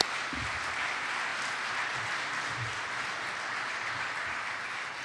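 Audience applauding steadily, with one sharp clap close to the microphone at the start. The applause fades away near the end.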